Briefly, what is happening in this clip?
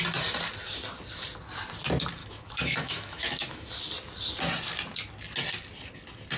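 Metal spoons scraping and tapping on paper plates while crunchy chatpate is scooped up and eaten, in irregular clicks and scrapes.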